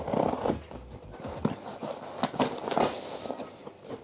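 Scissor blade slitting the packing tape along a cardboard box: irregular scraping and scratching against the cardboard, with a sharper crackle of tape about three seconds in.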